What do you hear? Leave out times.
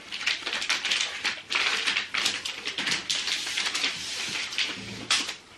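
Thin plastic protective film rustling and crinkling in irregular bursts as it is peeled off a new computer screen and handled, with a few sharper crackles.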